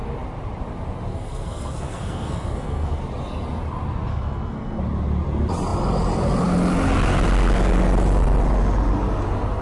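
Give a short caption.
Heavy city traffic at a bus stop: buses and cars pass with a steady engine and tyre noise.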